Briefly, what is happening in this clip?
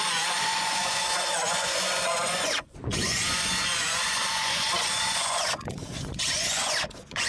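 DeWalt circular saw cutting through an expanded-polystyrene insulated concrete form block.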